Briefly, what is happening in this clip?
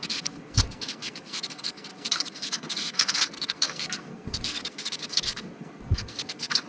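Aerosol spray paint can hissing in repeated long bursts with short breaks between them, with a few soft low knocks.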